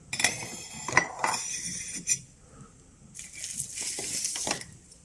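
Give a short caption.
A Geiger counter clicking irregularly, each count a sharp click with a short high chirp, as a Geiger–Müller tube under test registers counts.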